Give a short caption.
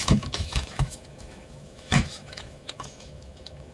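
Paper sticker sheets being handled.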